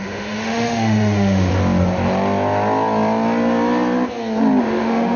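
Alfa Romeo 33 race car's flat-four boxer engine at high revs. The note drops as the car slows into a tight bend, then climbs again as it accelerates out, with a brief break in the note about four seconds in before it rises once more.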